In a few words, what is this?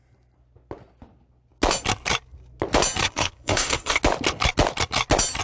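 rifle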